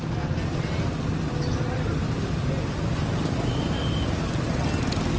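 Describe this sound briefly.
Large coach bus's diesel engine running as the bus creeps through traffic, with low swells in the rumble as it pulls forward.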